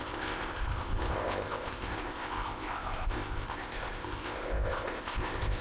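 Mountain bike ridden fast over a dry dirt singletrack: tyre noise on the dirt and a constant light rattling and clicking of the bike over bumps, with wind buffeting the microphone. There are louder jolts about four and a half seconds in.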